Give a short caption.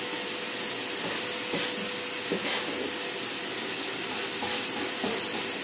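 Shop vac running steadily with a thin, high motor whine as it vacuums the floor of a car, with a few light knocks.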